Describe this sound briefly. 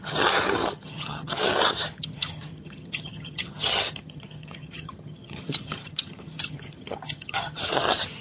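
Close-up eating sounds: biting into and chewing braised pork belly with preserved mustard greens.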